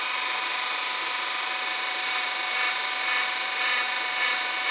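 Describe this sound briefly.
Hydraulic press's pump running with a steady whine of several tones while the ram forces a round punch down into a steel plate over a die.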